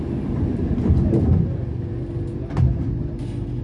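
Sliding doors of an SMRT C751B train closing, with a brief surge of sound about a second in and a thud as they shut near three seconds in. A steady hum from the carriage runs underneath.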